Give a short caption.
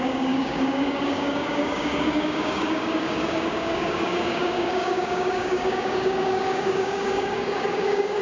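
JR West 221 series electric train accelerating away from a station, its traction motors whining with a pitch that rises steadily as it gathers speed, over the rumble of the wheels.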